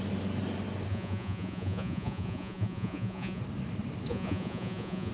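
A car driving along a city street, heard from inside the cabin: a steady low hum of engine and road noise.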